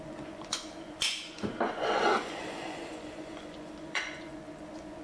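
Kitchen utensils clinking and knocking against dishes and a pan while food is plated: four sharp clinks, the loudest about a second in, with a short scrape around two seconds in.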